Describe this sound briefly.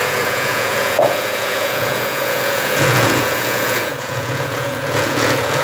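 Electric hand mixer running steadily, its twin beaters churning thick cake batter in a stainless steel bowl.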